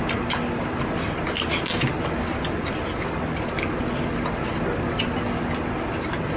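Green apple slices being bitten and chewed, a few scattered crunches and mouth clicks over a steady faint hum.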